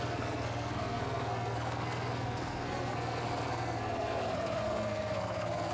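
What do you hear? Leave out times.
ATV engine running at a steady speed, a low drone.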